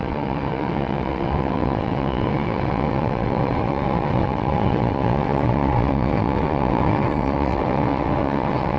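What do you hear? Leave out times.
Alstom Metropolitan C830C metro train in motion, heard from inside the carriage: a steady rumble of wheels on rail with the whine of the traction motors.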